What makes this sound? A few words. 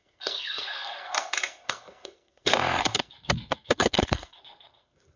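toy blaster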